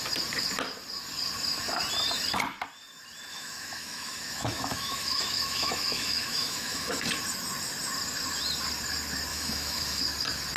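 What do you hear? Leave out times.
Small metal tools clicking and clacking as a bit-holder socket, a screwdriver bit and a ratchet are handled and set into a plastic tool case.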